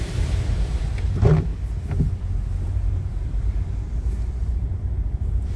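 Water from a car-wash pre-spray arch hitting the car's windscreen and body, heard from inside the cabin as a steady low rush, with two dull knocks about one and a half seconds in.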